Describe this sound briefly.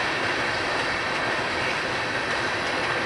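Coal gondolas of a long freight train rolling past: a steady rumble of steel wheels on rail.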